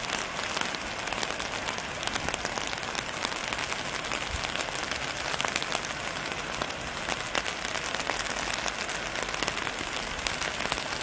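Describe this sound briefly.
Steady hiss of water, with rain and running floodwater mixed together.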